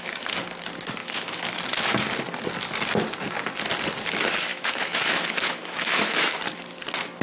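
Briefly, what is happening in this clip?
Thin clear plastic bag crinkling and rustling as it is handled, pulled open and slid off a plastic blister pack, with uneven crackles throughout.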